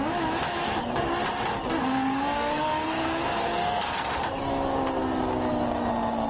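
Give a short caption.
Turbocharged Audi five-cylinder race engine of a 1300 hp drag car, held at a steady pitch.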